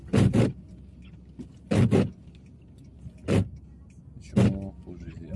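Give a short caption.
Car interior during a drive.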